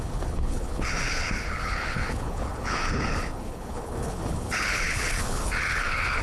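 Crow cawing four times, harsh drawn-out calls with the last two close together, over a low steady rumble.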